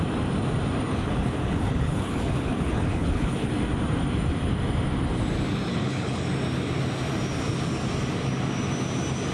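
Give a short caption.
Airbus A400M Atlas's Europrop TP400 turboprop engines running on the ground, their eight-bladed propellers turning.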